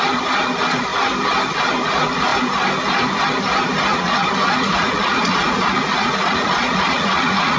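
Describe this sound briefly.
Homemade battery-and-electric-motor-driven flywheel and crank-linkage machine running steadily: the spinning weight-plate flywheel and swinging crank arms make a continuous mechanical whir.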